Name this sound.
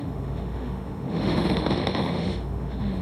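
baby snoring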